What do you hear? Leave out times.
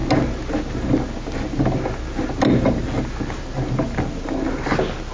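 Irregular light metallic clicks and taps.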